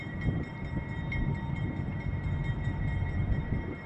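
Steel mill switcher locomotive moving slowly, its diesel engine rumbling low under a steady, high-pitched metallic squeal from the wheels on the rails. The squeal sets in with a low thump just after the start and holds, pulsing slightly, until just before the end.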